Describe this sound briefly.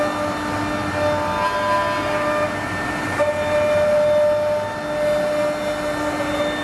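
Three-spindle woodworking CNC router milling a curved wooden panel with its tilted rotary spindle: a steady electric spindle whine over the rasp of the cutter in the wood.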